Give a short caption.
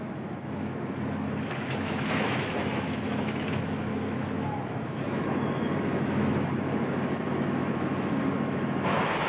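Heavy diesel earth-moving machinery, a dump truck and a bulldozer, running steadily with a low hum under a rushing noise of wind and surf.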